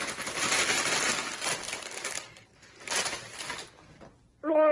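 Foil-lined bag of kettle-cooked habanero chips crinkling and rustling as it is pulled open and handled, with a second, shorter rustle about three seconds in. Near the end comes a short, loud, steady voice-like tone, the loudest sound.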